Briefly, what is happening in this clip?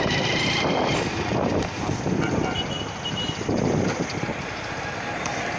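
Steady road and engine noise heard from inside a moving vehicle, with passing traffic.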